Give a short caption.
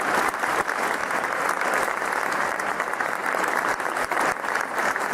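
Audience applauding, many hands clapping together.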